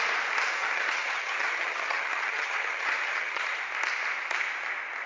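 Spectators applauding and clapping at the end of a table tennis point, a steady clatter of many hands that tapers off near the end.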